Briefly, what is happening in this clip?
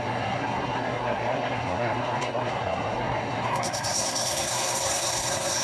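Wood lathe running with a steady hum while a hand-held turning tool cuts the outside of a spinning spalted wood bowl.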